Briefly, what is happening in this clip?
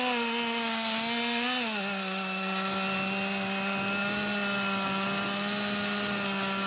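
Two-stroke Stihl chainsaw running at full throttle while cutting into the base of a large standing tree trunk. Its engine note holds steady.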